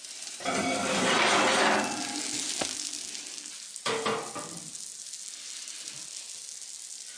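Chicken pot pie sizzling faintly in a hot cast iron skillet just out of the oven, with a louder scraping clatter lasting about a second and a half as the skillet is taken off the oven rack, and a shorter clatter about four seconds in.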